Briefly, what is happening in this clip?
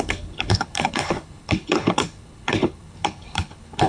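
Irregular clicking at a computer desk: mechanical keyboard keys struck singly and in short quick runs, mixed with computer mouse button clicks.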